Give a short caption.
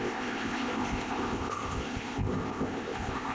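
Diesel engine of a Shantui crawler bulldozer running steadily under work.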